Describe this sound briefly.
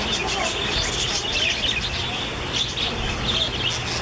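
Many small birds chirping continuously: a dense, overlapping chorus of short, high calls with no pause.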